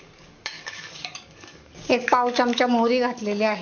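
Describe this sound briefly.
Hot oil in a black iron kadhai crackling and sizzling as spice seeds go in for a tempering (phodni).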